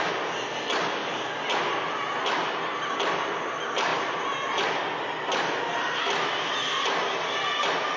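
Several powwow hand drums beaten together in a steady beat, about four strokes every three seconds, with a group of men singing over them.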